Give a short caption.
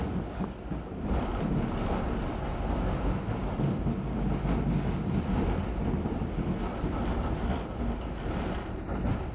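Steady running noise heard from inside a moving tram, mostly low down: wheels on the rails and the car's running gear as it travels along the street.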